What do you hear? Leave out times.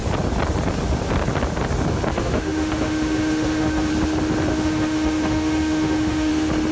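Motorboat running at speed, heard from on board: a steady engine drone mixed with wind and the rush of water from the wake.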